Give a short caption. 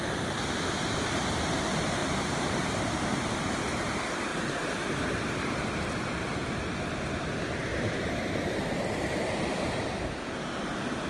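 Steady wash of ocean surf breaking on a sandy beach, with some wind on the microphone.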